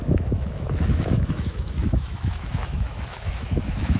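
Footsteps tramping through tall dry grass, with the stalks rustling and brushing at each step.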